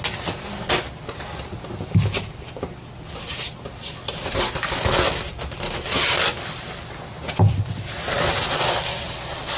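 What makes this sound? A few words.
burp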